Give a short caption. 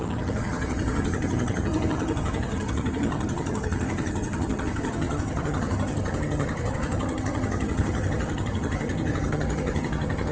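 Diesel engine running steadily, driving a 12-inch tube well pump, over the rush of water gushing from the pump's outlet pipe.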